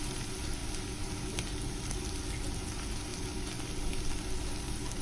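Chopped onions sizzling in hot oil in a nonstick kadhai on full flame as a silicone spatula stirs them: a steady frying hiss with a few faint clicks.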